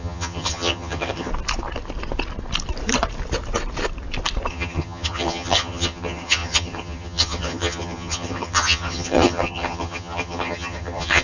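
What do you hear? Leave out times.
Close-miked eating: crisp, irregular crunching and chewing, much of it bites into a whole raw red bell pepper.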